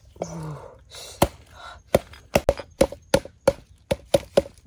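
Large cleaver-like knife chopping garlic cloves on a round wooden chopping block: sharp single chops of blade on wood, the first about one and a half seconds in, then a quicker run of about two to three a second.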